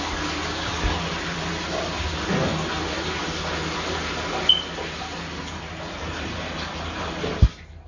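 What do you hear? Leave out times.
Water running steadily from a tap.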